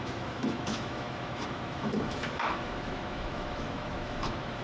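Handling noise from a wire harness being fed down through a pickup's tailgate: four short knocks and clicks spread over a few seconds, over a steady low background noise.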